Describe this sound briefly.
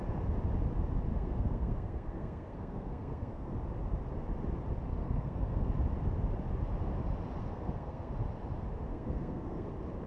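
Steady rush of wind buffeting the microphone of a camera in flight.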